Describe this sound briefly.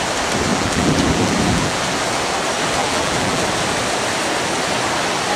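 Sea surf on a sandy beach: a steady rushing noise of waves breaking and washing in.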